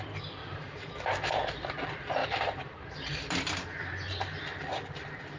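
Knife cutting through a crisp deep-fried bread pakora on a plate. There are a few sharp clicks and crunches as the blade goes through the fried gram-flour crust and taps the plate.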